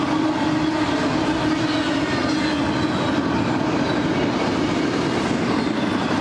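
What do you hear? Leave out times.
Double-stack container train rolling past: the steady rumble and clatter of loaded well cars' wheels on the rails.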